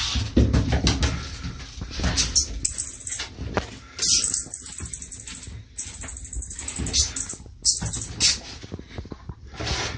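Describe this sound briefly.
A mole squealing.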